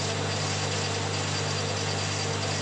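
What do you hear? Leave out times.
1963 Boxford AUD lathe running under power.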